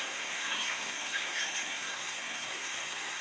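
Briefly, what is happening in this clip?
Steady rain falling on the ground and plants, an even hiss. A few short high-pitched cries break through it.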